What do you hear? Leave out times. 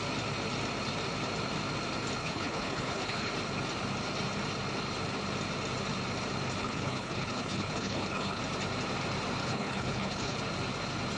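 Truck's diesel engine running steadily at highway speed, heard from inside the cab along with road noise.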